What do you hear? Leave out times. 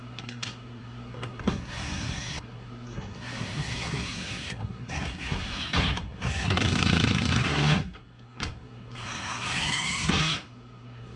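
Cordless drill run in a series of short trigger pulls, its motor whine rising in pitch each time it spins up, while fasteners are backed out of a boat's dash.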